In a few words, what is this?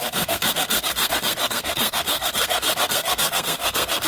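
hand saw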